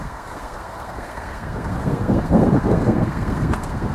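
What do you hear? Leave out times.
Horse cantering on a sand arena, hoofbeats thudding.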